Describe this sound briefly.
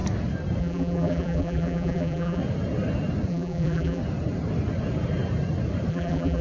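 Distant jet airliner, an Airbus A321neo on CFM LEAP-1A engines, heard as a steady low rumble while it slows on the runway after landing.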